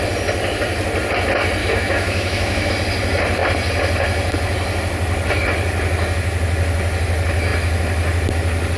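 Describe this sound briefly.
A train running away from the listener: its rolling rumble fades steadily.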